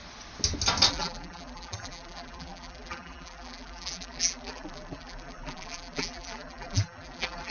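Metal hand tool and garage door spring hardware clinking and rattling: a quick cluster of clinks about half a second in, then scattered single clicks.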